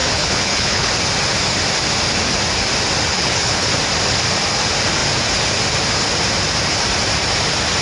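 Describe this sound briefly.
Steady, even hiss that never changes and has no distinct events in it.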